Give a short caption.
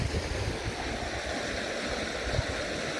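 Wind buffeting the microphone.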